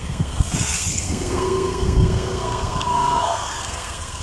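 A motor vehicle running nearby, with uneven low rumbling from wind on the microphone. A steady tone about two seconds long sounds near the middle.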